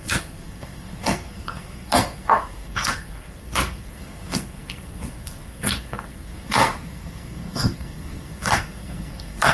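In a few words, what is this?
slime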